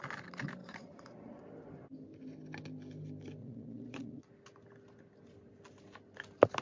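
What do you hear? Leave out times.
Small scattered clicks, taps and scrapes of fingers handling a leather watch box and working at its fabric lining.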